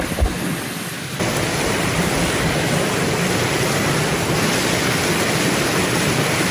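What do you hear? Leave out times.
A few knocks and clinks.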